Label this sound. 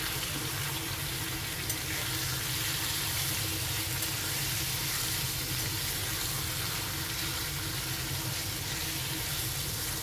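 frying chicken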